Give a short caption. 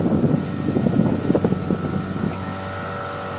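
Boat engine running at a steady speed.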